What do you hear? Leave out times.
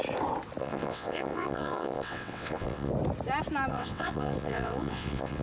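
Jump rope and its handles clicking and slapping on concrete pavement in irregular sharp ticks.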